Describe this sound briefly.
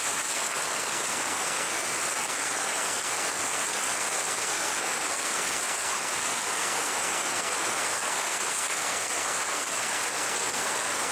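Steady rain falling on wet gravel ground and a tarp: an even hiss, with a few louder drop taps now and then.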